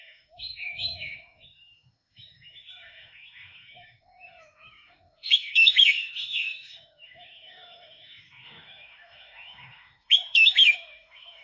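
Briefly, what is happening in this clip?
Red-whiskered bulbul singing.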